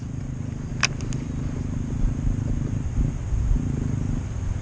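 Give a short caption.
Abu Garcia Black Max baitcasting reel being cranked to retrieve a lure: a faint low gear hum that pauses now and then.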